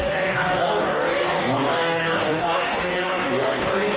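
Electric short-course RC trucks racing on an indoor track, their motors whining and rising and falling in pitch, with knocks of the trucks on the wooden jumps.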